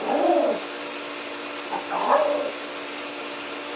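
Two short animal calls that bend up and down in pitch, one near the start and one about two seconds in, over a faint steady hum.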